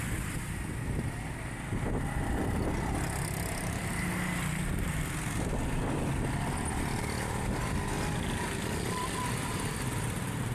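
A small road vehicle's engine running steadily on the move, with road and wind noise.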